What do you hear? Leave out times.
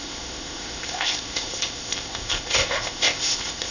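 Scattered sharp clicks and taps of small plastic model parts and metal hand tools as a scale-model car interior is fitted together, some fifteen to twenty of them at uneven intervals.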